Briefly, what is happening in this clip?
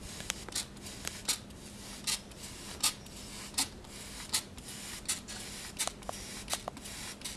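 Hand-held spray bottle misting a terrarium.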